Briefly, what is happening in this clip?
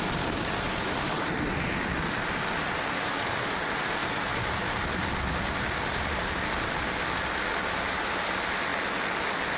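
Heavy thunderstorm downpour: dense rain pouring down steadily and evenly, with no break.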